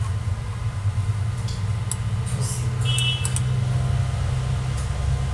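Steady low hum with a few faint sharp clicks and a brief high beep about three seconds in.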